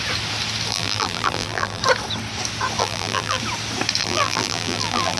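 Several chickens making short clucks as they peck food from a ceramic bowl of chopped greens, with scattered sharp clicks of beaks striking the bowl.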